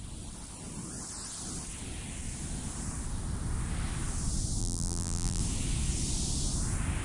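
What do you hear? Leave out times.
Noise-ambient texture.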